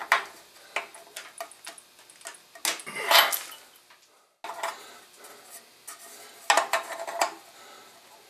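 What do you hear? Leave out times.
Metal clinks and rattles from a spark plug and socket wrench being handled as the plug is fitted back into a small gasoline engine and snugged down. The sound comes as scattered sharp clicks and short bursts of clinking.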